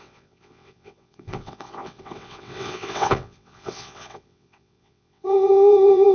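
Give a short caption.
Cardboard box lid scraping and rustling as it is worked off a tablet box.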